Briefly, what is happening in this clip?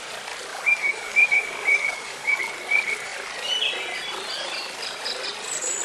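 Forest animals calling: scattered short chirps, often in clusters of three or four quick notes, over a faint hiss.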